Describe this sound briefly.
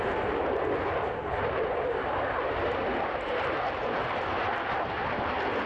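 Polish Air Force F-16C fighter jet's Pratt & Whitney F100 turbofan engine, a steady loud roar as the jet flies past and banks through a display turn.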